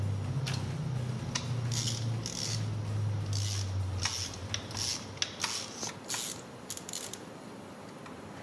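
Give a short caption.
Ratchet wrench clicking in short irregular runs as it works a 5/8-inch spark plug socket on an extension to unscrew a spark plug.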